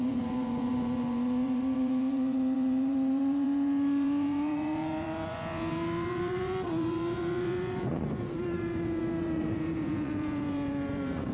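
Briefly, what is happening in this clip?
Kawasaki ZX-10R inline-four sport bike engine at high revs on track, its pitch climbing and falling through the corners. Several quick breaks in pitch come from gear changes.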